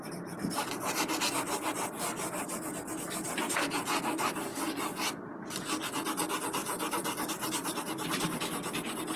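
AnB Eagle drawing pencil shading on drawing paper: fast, faint, scratchy back-and-forth strokes building up the bark texture, with one harder stroke about three and a half seconds in and a brief pause shortly after.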